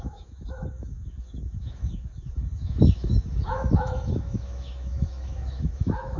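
Short pitched animal calls, about four of them, each under a second. A low rumble and low thumps run under them, the loudest thumps coming about three and four seconds in.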